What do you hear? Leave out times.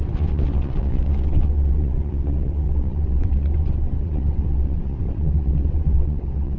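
A car driving on a rain-soaked street: a steady low engine and road rumble.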